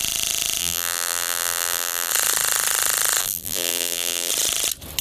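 A cheap electric airsoft M4 running on a small 4.8-volt battery, fired on full auto with the trigger held down: its motor and gearbox cycle in a fast, even rattle. There is a short break about three and a half seconds in and another near the end.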